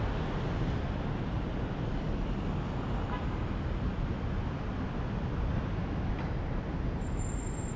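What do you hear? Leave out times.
Steady road noise of a car driving through city traffic.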